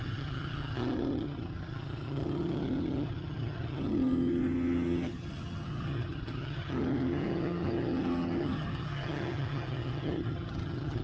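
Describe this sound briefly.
Dirt bike engine being ridden along a rough single-track trail, revving up and dropping back over and over as the throttle is opened and closed through the turns, with occasional knocks from the bike over bumps.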